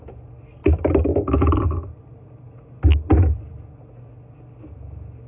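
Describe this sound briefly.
A steady low mechanical hum runs throughout.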